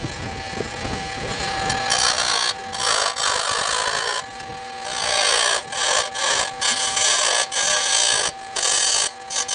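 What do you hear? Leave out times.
Wood lathe spinning a wooden duck-call blank while a turning tool cuts it, the cutting coming as repeated scraping bursts over a steady hum.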